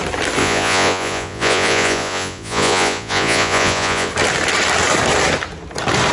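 Brown kraft wrapping paper crinkling and crumpling in the hands as it is pulled apart and unwrapped from a mug, with a plastic shopping bag rustling. The crackles come in irregular bursts of varying loudness.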